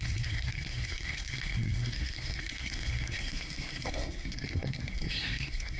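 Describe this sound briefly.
Underwater ambience over a coral reef, heard through a camera housing: a dense scatter of small clicks and crackles throughout.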